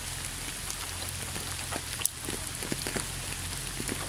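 Steady rain falling, an even hiss with scattered individual drops ticking throughout and one sharper drop about two seconds in.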